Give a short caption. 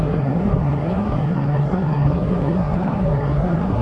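2009 Kawasaki Versys 650's parallel-twin engine running at a steady cruising speed, heard from the rider's position with a constant rush of wind and road noise.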